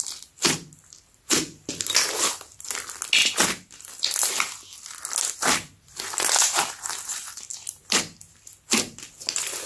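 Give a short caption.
Hands squeezing, stretching and folding a large mass of glossy slime mixed with foam beads.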